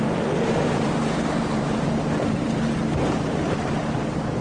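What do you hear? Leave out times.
Multi-engine Mercury outboard boats running at speed through the inlet: a steady, even-pitched outboard drone mixed with hull spray and wind on the microphone.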